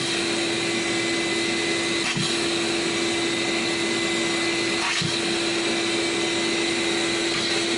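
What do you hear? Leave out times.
Vacuum cleaner switched on.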